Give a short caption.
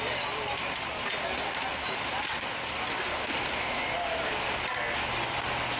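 Fireground ambience: fire apparatus engines running with a steady low hum, short high gliding tones above it, and voices in the background.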